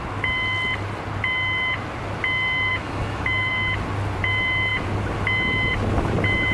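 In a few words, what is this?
freight train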